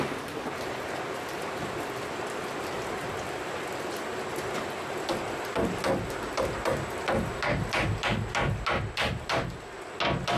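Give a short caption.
Hammering on wood: a few scattered knocks.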